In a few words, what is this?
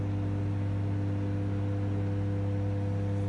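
microwave oven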